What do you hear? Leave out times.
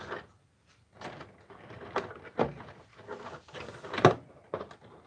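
Handling noise from fitting a replacement speaker into a TV: scattered small knocks, clicks and scrapes of parts against the set's plastic housing.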